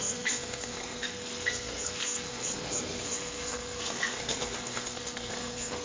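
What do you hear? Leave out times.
Fife canary chick begging for food with faint, thin, high peeps, many in quick succession.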